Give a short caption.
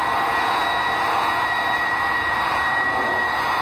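Handheld hair dryer running steadily with a constant high whine as it blows on a wet long-haired cat.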